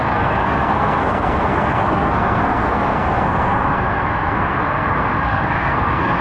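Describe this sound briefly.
Continuous tyre-and-engine noise of heavy multi-lane highway traffic. An MBTA Commuter Rail train approaches on the tracks alongside.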